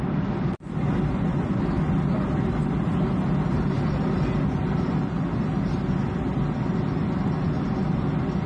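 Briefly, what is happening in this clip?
Steady in-flight noise on an airliner flight deck: a dense rushing drone of airflow and engines, heaviest in the low range.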